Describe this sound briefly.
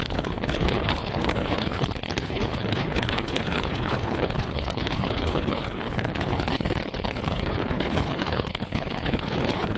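Wind noise from airflow buffeting the microphone of a camera mounted on a hang glider in flight: a loud, steady rush.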